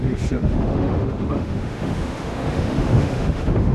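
Strong wind buffeting the microphone: a loud, continuous low rumble with wind gusts, over water washing against the quay.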